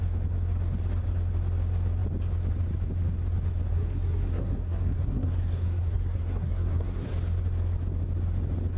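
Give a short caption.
Motorboat engine running steadily as a low, unchanging drone, with wind on the microphone.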